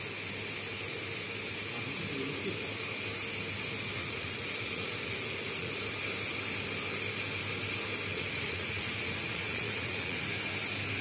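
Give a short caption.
Automatic bottle capping and labeling line running.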